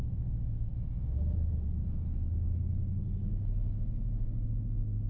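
Jeep Grand Cherokee SRT's V8 engine pulling at low speed, heard from inside the cabin, its low drone rising a little in pitch about one and a half seconds in as the vehicle gathers speed.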